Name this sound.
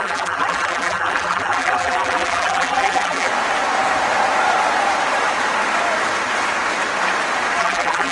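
audience applause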